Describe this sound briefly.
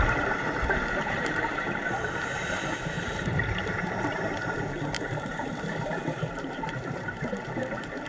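Underwater sound picked up by a diving camera at depth: a scuba diver's exhaled bubbles gurgling and rushing, swelling louder now and then, over a steady hiss with scattered sharp clicks.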